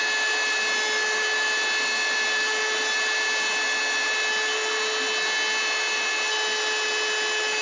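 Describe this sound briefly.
Homemade CNC router's high-speed spindle running steadily as a small bit engraves lettering into a flat board: a loud, even whine of several high tones over the hiss of the cut.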